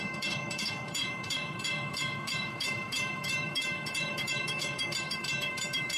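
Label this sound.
crossing bell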